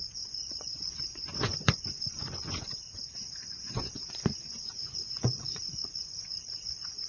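Crickets chirring in a steady high-pitched drone, with scattered knocks and rustles as a fishing net is handled close by.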